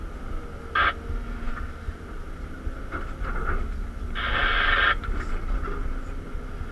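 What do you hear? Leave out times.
Cat 323 excavator heard from inside its cab: the diesel engine runs steadily under a mid-pitched hydraulic whine as the machine swings and lowers its empty bucket.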